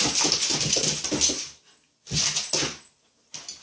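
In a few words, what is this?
dog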